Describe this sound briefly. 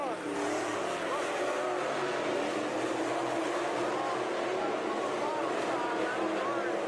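A pack of IMCA SportMod dirt-track race cars at racing speed, their V8 engines running together, with the pitch rising and falling as they come off the turn and pass by.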